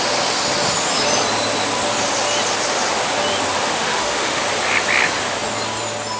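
Waterfowl on a pond giving a brief double call about five seconds in, over a steady outdoor hiss and faint held tones.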